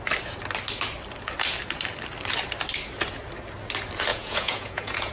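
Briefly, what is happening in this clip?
Hands handling small stationery items.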